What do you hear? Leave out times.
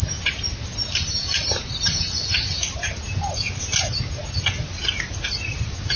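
Cinnamon bittern chicks at the nest giving many short, faint begging chirps, over a steady high-pitched insect drone that is the loudest sound and fades briefly a couple of times.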